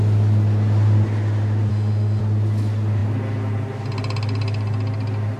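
A steady low hum runs throughout. About three and a half seconds in, a rapid, high-pitched buzzing joins it and stops about a second and a half later.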